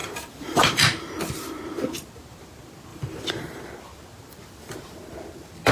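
Light knocks and taps of rubber stamping supplies handled on a tabletop as a cling stamp is inked and pressed onto cardstock. The loudest is a sharp knock about a second in, followed by a few faint taps, a quiet stretch and a click near the end.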